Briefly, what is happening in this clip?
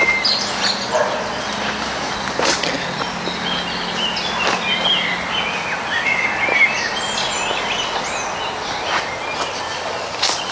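Woodland birdsong: several small birds chirping and warbling throughout, with a few sharp snaps of footsteps on twigs and leaf litter.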